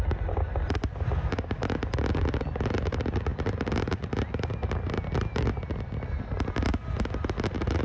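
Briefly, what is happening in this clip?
Aerial firework shells bursting in a rapid, unbroken barrage of booms and crackles, the finale of a fireworks display.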